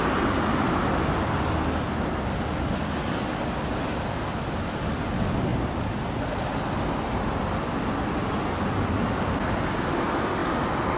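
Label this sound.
ambient noise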